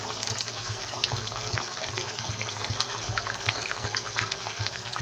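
Curry gravy boiling in a pan, a steady bubbling with many small irregular pops, over a steady low hum.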